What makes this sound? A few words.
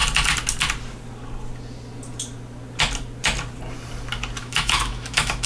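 computer keyboard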